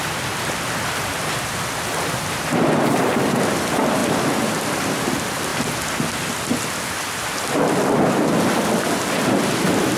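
Steady rain falling, with two louder swells of noise about two and a half and seven and a half seconds in.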